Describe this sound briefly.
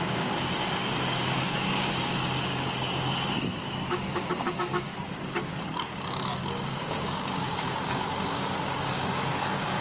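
Diesel engine of a working vehicle running steadily, its note shifting in pitch a couple of times.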